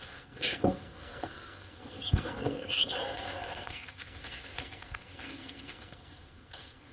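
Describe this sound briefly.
Baseball trading cards being handled: cards flipped through by hand and set down on a wooden desk. The handling gives scattered sharp clicks and taps.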